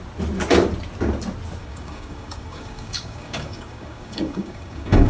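Scattered light knocks and taps from eating by hand at a table, with a sharp knock about half a second in and a duller thump near the end.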